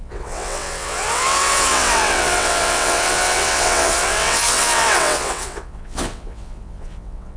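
Makita top-handle battery chainsaw cutting through a persimmon limb for about five seconds, its electric motor whine dipping in pitch as the chain loads up in the wood and rising again before it stops.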